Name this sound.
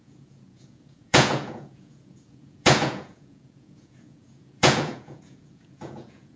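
cabinet door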